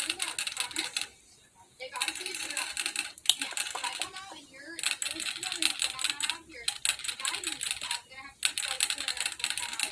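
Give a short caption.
A baby rabbit drinking from a hanging water bottle, its tongue working the ball valve in the metal sipper tube so that it clicks rapidly.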